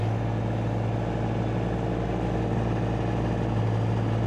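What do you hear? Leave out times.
Steady low machine hum with several steady tones layered in it, slowly growing louder.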